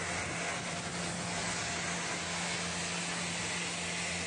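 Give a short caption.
Pressure washer running, its water jet hissing steadily as it sprays down into a rooftop package AC unit, over a steady low motor hum.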